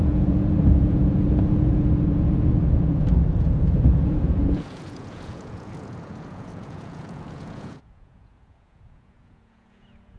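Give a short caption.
Steady rain falling on forest foliage.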